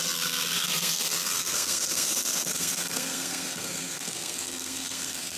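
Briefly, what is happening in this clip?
N-gauge model trains (Tomytec Tetsudou Collection Keihan 600 series) running on TOMIX superelevated double-track curves: a steady whirring hiss of motors and wheels on rail.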